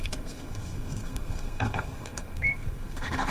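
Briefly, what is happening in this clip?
Kitchen noises around a saucepan on an induction cooktop.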